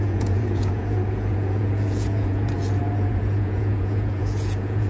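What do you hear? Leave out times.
Pokémon trading cards being flipped through by hand, one card slid from the front of the stack to the back: several short, soft swishes of card on card, over a steady low hum.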